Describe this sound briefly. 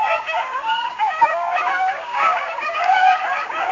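A pack of bluetick hounds baying while running, many voices overlapping.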